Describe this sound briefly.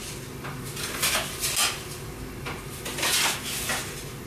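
Playing cards being handled and set onto a card house one at a time.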